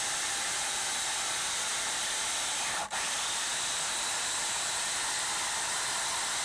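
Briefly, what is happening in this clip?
Harbor Freight Portland electric chainsaw running loud and steady while its chain cuts down through a log.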